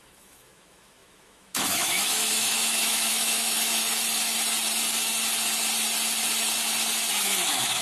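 Electric blender (mixer grinder) switched on about two seconds in, its motor running loud and steady for about six seconds while blending a juice of fruit, milk and banana, then switched off and winding down with a falling pitch near the end.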